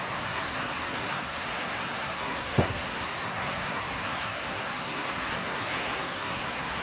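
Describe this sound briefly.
Steady hiss of rain falling.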